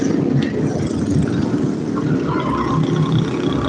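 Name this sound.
vehicle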